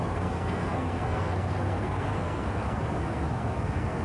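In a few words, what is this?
freight train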